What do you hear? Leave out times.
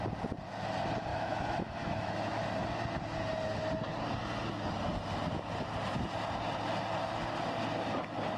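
Link-Belt 240LX long-reach excavator working: its diesel engine runs steadily under load, with a hydraulic whine that swells and fades as the boom moves and the upper structure slews.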